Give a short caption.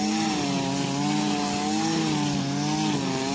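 Stihl petrol brushcutter engine running hard, its pitch wavering up and down as the cutting head works through tall, thick grass.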